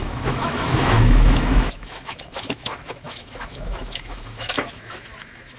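A loud rushing noise with a low rumble swells and cuts off suddenly about one and a half seconds in, then light clicks and scrapes of a screwdriver working the screws on a brush cutter's clutch housing.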